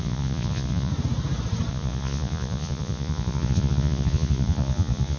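A small engine running steadily with a rapid low throb, with a few faint ticks over it.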